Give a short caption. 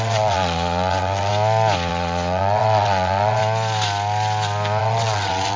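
Backpack brush cutter engine running under load while its blade cuts grass.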